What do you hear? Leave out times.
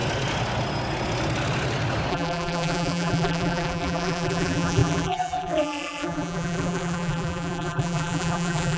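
Trains passing through a station.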